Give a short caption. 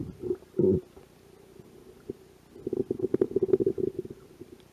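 Muffled underwater noise from a camera in the water.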